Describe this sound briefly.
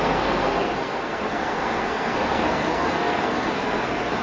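Modern low-floor electric trams passing on street rails, with wheel-on-rail rumble and street traffic noise.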